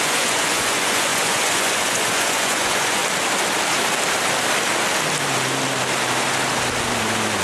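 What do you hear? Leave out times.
Shallow river rapids: water rushing and splashing over rocks in a steady, loud wash.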